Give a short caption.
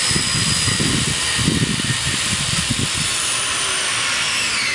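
A high-pitched motor, like a power tool, starts up and runs steadily.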